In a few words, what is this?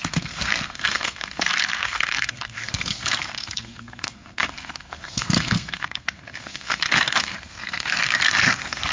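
plastic bag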